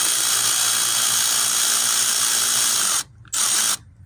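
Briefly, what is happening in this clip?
Milwaukee M12 cordless 3/8-inch extended-reach ratchet running in several long bursts.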